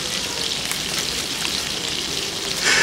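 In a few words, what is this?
background noise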